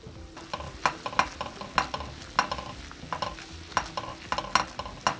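A plastic spoon stirring a garlic and cream sauce in a stainless steel frying pan, knocking and scraping against the metal in irregular strokes, about two a second, from about half a second in. Underneath, the sauce sizzles steadily as it reduces over lowered heat.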